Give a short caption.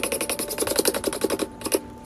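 Hand scraper stripping the lacquer finish off an axe handle in rapid, even strokes.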